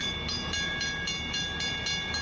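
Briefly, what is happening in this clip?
Grade-crossing bell ringing steadily while a diesel-hauled freight train approaches.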